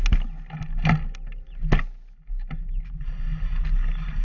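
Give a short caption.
Steady low rumble of wind and motion noise on a moving camera travelling along a paved path.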